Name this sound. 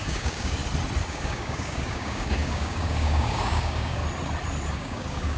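traffic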